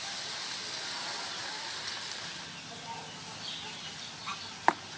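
Wooden spatula tossing spaghetti in a metal wok, with one sharp knock against the pan near the end. Faint bird chirps in the background.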